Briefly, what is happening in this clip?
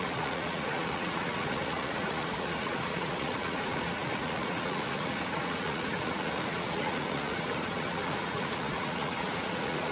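Steady rush of water pouring over the rock cascades of a waterfall, unchanging throughout.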